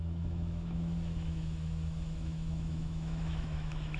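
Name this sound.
personal watercraft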